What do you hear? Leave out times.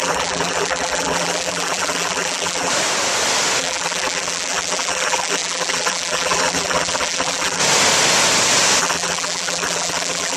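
Ocean surf breaking and washing up the beach.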